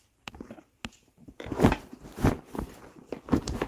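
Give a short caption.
Rustling of foldable non-woven fabric storage bags with clear plastic panels being unfolded and handled.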